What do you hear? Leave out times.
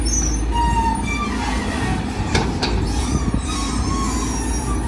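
Volvo EC210D long-reach excavator's diesel engine running steadily under hydraulic load as the boom, arm and bucket dig, with high wavering metallic squeals that come and go as the long arm moves.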